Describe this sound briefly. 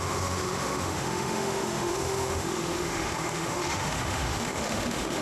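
Modified Predator 212cc single-cylinder four-stroke minibike engine running steadily under way, with wind noise over the microphone.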